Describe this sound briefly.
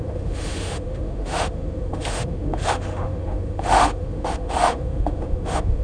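Graphite pencil scratching across sketchbook paper in quick, irregular strokes, in bursts with short pauses between, as loose construction lines for a sketch are laid down. A steady low hum runs underneath.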